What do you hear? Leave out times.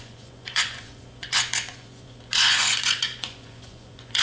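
Double-sided tape runner drawn along cardstock tabs in short strokes, each a brief rasp of its mechanism as it lays tape.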